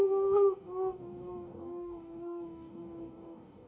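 A voice humming one long, steady note. There is a short break just under a second in, and the note is loudest at the start.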